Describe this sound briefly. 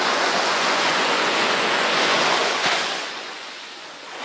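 Gentle sea waves breaking on a sandy beach and washing up the shore.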